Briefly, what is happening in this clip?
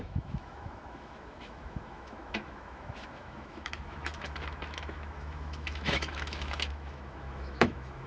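Knocks, bumps and rustles of camping gear being handled and loaded into a car boot, including a plastic-wrapped pillow.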